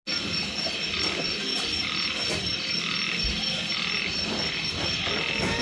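Frogs croaking in a steady chorus, with a continuous high-pitched tone above it.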